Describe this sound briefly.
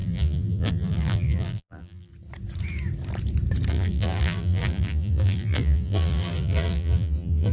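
Wet squelching and sticky clicks of a hand working raw queen fish strips through thick egg-and-flour masala batter in a steel bowl.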